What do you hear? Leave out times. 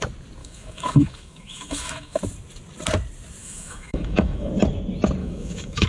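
Logs being handled and set down.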